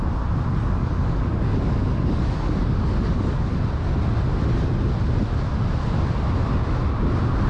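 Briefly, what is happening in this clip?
Steady wind rumble on the microphone over street traffic noise, with no single event standing out.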